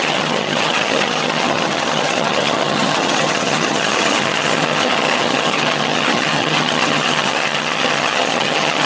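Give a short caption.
Heavy rain beating on a moving car's roof and windshield, heard from inside the cabin as a steady, even hiss.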